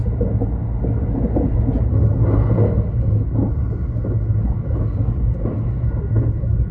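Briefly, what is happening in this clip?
Thunderbird limited express electric train running at speed, heard from inside the passenger cabin: a steady low rumble of wheels on rail with scattered faint clicks from the track.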